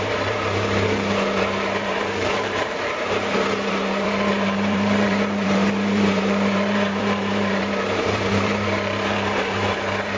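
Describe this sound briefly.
Bench belt sander running, with a workpiece held against the moving abrasive belt: a steady motor hum under a continuous grinding hiss.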